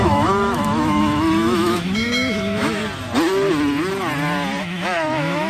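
Motocross dirt bike engine revving hard, its pitch climbing and dropping again and again as the bike accelerates over the sand.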